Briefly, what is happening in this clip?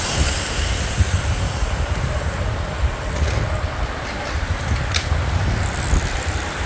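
Wind buffeting the microphone, an uneven low rumble, over a faint outdoor hiss.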